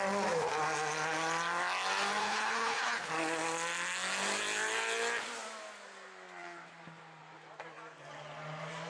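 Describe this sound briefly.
Lancia Delta Integrale Evo hill-climb race car with a turbocharged four-cylinder engine, accelerating hard and shifting up through the gears. The pitch climbs and drops with each shift.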